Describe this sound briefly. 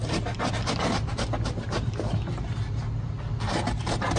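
A knife cutting down through the corrugated cardboard of a shipping box.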